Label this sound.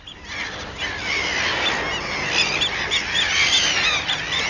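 gull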